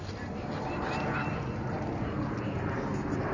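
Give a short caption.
Outdoor ambience: birds calling over faint, indistinct voices.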